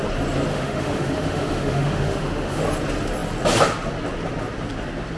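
Steady low rumble of vehicles and idling engines, with a brief sharp hiss about four seconds in.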